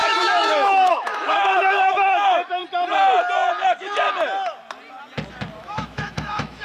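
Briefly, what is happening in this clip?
Shouting at a football match.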